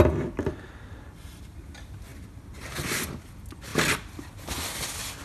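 A sharp knock as the small metal safe-lock case is set down on a wooden desk, followed by rustling of a cloth being handled, with another light knock about three and a half seconds in.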